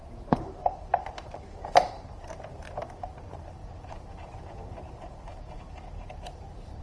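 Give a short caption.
Scattered clicks and knocks of a Toyota Corolla Altis radiator and its plastic electric fan shroud being handled and separated on a concrete floor.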